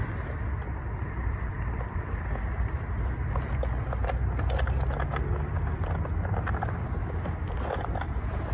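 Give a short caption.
Steady low outdoor rumble.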